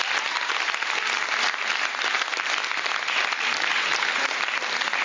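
Studio audience applauding steadily, a dense patter of many hands clapping, welcoming a guest.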